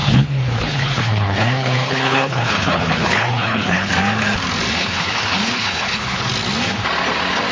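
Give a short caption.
Banger-racing car engines revving up and down.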